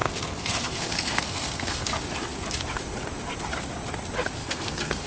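Footsteps crackling and rustling through dry leaves, twigs and undergrowth, a run of short, irregular crackles that is busiest in the first half.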